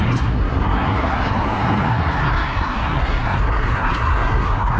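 Steady road-traffic noise from cars passing on the bridge: a low rumble with tyre hiss that swells and eases as vehicles go by.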